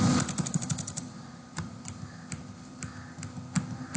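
Computer keyboard being typed on: a quick run of keystrokes in the first second or so, then single key presses every half second or so.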